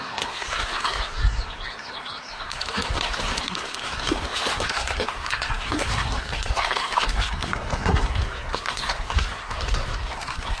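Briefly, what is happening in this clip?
Shallow creek water running over a riffle.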